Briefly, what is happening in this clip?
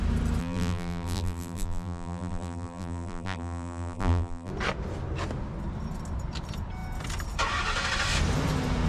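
A 2010 Ford E250 van's 4.6-litre V8 catches and runs, first at a fast idle.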